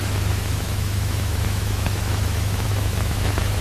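Steady hiss with a low hum underneath: the background noise of an old film soundtrack, with a few faint ticks.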